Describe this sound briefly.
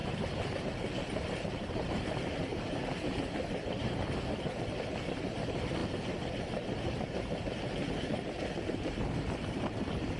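A passenger train running at speed, heard from an open door or window of the coach: a steady rumble of wheels on the rails and the coach's running noise.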